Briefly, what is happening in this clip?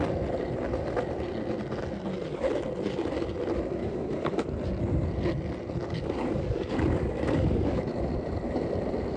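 Skateboard wheels rolling steadily over asphalt, with frequent clicks and knocks as they cross cracks and seams in the roadway.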